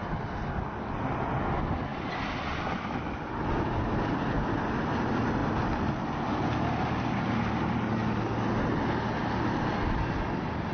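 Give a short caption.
Strong gusty wind buffeting the microphone, with a low steady rumble underneath at times.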